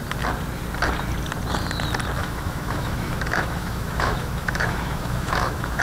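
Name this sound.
footsteps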